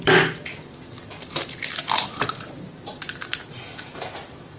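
An egg cracked open against a blender's chopper bowl: two sharp knocks right at the start, then light crackling and clicks of the shell being broken apart.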